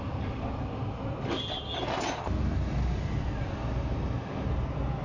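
Steady low rumble of road traffic, with a brief louder clatter and a short high tone about one and a half seconds in.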